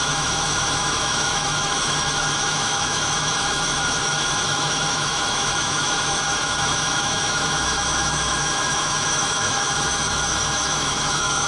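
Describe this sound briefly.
Santoker Q5 coffee roaster running mid-roast, its fan and drum motor giving a steady whir with several constant whining tones.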